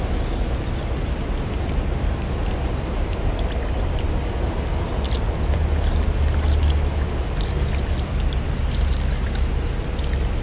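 Steady lakeside outdoor ambience: a low rumble that swells a little midway, with a faint steady high hiss and a few faint small ticks.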